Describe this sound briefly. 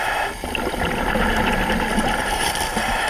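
A surface-supplied diver's breathing heard through the dive radio.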